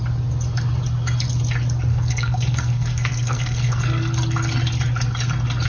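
Wort draining from wet mashed grain through a strainer into the brew pot during sparging, in many small irregular drips and splashes, over a steady low hum.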